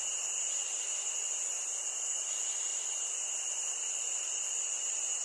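Steady, unbroken chorus of night insects, a dense high-pitched drone.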